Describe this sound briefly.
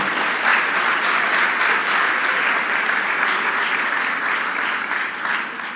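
Audience applauding in a large hall.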